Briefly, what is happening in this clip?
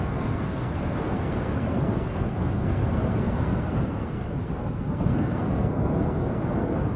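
Strong, fast wind blowing.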